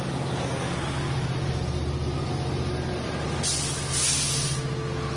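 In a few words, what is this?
passenger train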